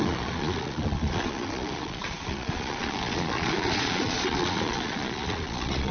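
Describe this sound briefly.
Propeller wash churning and splashing at the stern of a large motor yacht as she manoeuvres off the quay, a steady rush of water that swells louder several times, with wind on the microphone.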